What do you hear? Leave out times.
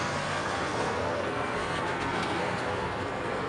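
Street traffic: cars driving past, engines running and tyres on the road in a steady wash of noise.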